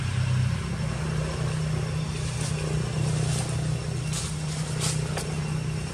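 Steady low mechanical hum, like an engine running, with several faint brief crackles from about two and a half seconds in.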